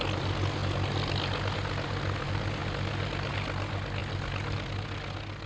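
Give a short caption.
De Havilland Dragon Rapide's two six-cylinder inverted inline piston engines running steadily at idle, propellers turning.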